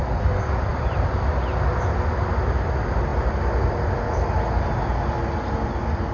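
Outdoor ambience: a steady low rumble and hiss, with a few faint, short high chirps now and then.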